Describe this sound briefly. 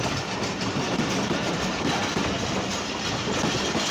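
Pakistani passenger train's coaches rolling past at speed close by: a loud, steady rumble and clatter of wheels on the track.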